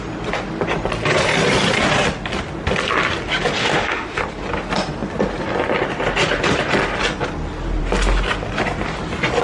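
Scissors slitting open a cardboard box: a burst of scraping and tearing about half a second in, followed by scattered knocks, clicks and rustles of cardboard as the box is handled.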